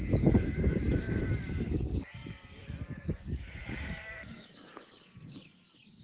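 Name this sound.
sheep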